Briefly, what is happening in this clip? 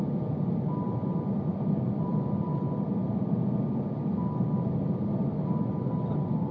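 Steady cabin noise of an Airbus A320 descending to land: engines and rushing air heard from a seat over the wing, with faint high tones coming and going.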